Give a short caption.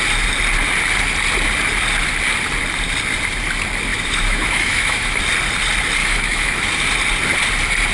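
Whitewater rapids rushing and splashing over and around a kayak's bow in a steady, unbroken wash, heard through a GoPro camera's housing.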